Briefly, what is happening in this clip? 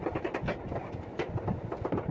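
Knocks and clatter of particle-board panels being handled and set into place.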